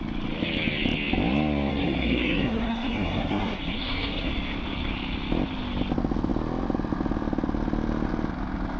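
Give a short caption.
Dirt bike engine running along a rough track, its revs rising and falling with throttle and gear changes.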